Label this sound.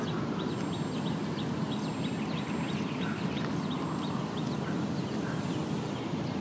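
RC airplane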